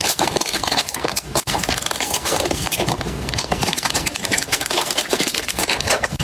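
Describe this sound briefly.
Close-up rustling and crinkling of paper memo pads and plastic packaging being handled, with many small taps and scrapes.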